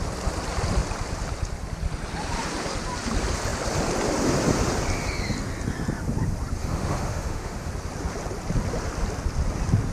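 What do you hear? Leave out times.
Wind buffeting the camera microphone over small waves lapping at the shoreline.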